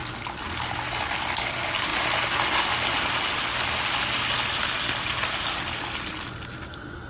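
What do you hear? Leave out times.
Dry grains and beans from a bag of soup mix poured into a pot of water.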